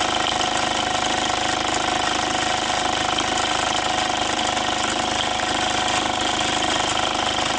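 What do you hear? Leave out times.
Mamod/Hobbies prewar SE3 toy steam engine running at a steady speed, its single oscillating brass cylinder and Meccano replacement gears making a fast, even clatter with a steady whine over it. It runs smoothly, freshly restored from rust.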